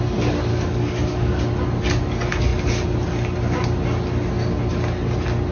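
Tarot cards being gathered and handled on a cloth-covered table: soft scattered clicks and rustles over a steady low room hum.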